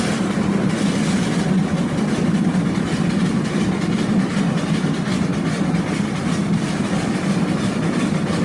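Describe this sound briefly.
Ride-on miniature railway train running along its track, heard from one of its passenger cars: a steady rumble with a dense, fast rattle of wheels on the rails.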